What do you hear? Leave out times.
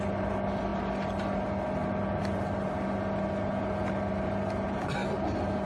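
Steady machine hum from a running motor in a baling workshop.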